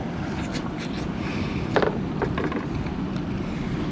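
Wind buffeting the microphone as a steady low rumble, with a few short clicks and knocks from handling, the loudest about two seconds in.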